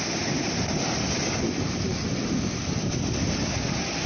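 Small waves breaking and washing through the shallows, a steady rushing noise with a low rumble of wind buffeting the microphone.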